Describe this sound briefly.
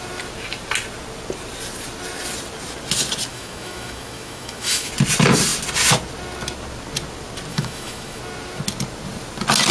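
Hands handling small plastic car key parts: scattered clicks, snaps and knocks of the remote's shell and a flip-key housing being fitted and pried, with a stretch of plastic rustling and a few louder knocks.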